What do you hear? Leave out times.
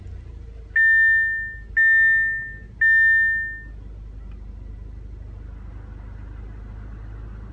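2016 Audi TT's 2.0-litre turbocharged four-cylinder engine starting on the push button and settling into a steady idle.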